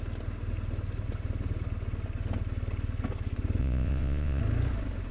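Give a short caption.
BMW R1200GS Adventure's 1170cc flat-twin engine running as the bike is ridden in slowly.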